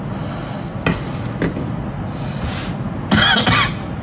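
Grey plastic model kit sprue being handled and laid down on a cutting mat: a light plastic click about a second in, another soft one soon after, then a quick cluster of three louder clacks as the sprue is set down near the end.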